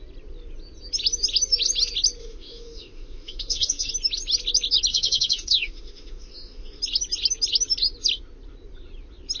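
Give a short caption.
European goldfinch (Carduelis carduelis) singing.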